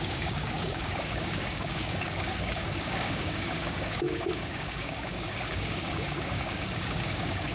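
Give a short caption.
Steady trickle of running water in a koi pond.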